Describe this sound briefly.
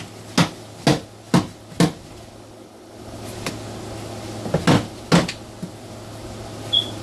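Cardboard egg-crate flats knocked against a plastic storage tub to shake Dubia roaches off into it: a quick run of about eight knocks.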